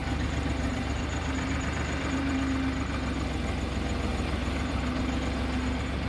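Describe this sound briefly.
Massey Ferguson 5245 tractor's three-cylinder diesel engine running steadily while the tractor drives along pulling a loaded trolley, heard close up from the seat.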